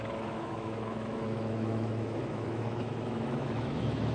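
Helicopter in display flight: steady rotor and turbine engine noise, growing louder after about a second and a half.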